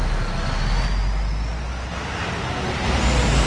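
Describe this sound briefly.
Close road traffic.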